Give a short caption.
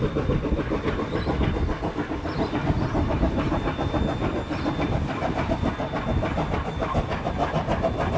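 Queensland Railways C17 class 4-8-0 steam locomotive No. 974 passing while working steam.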